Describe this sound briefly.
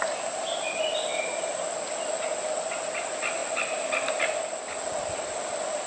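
Outdoor garden ambience.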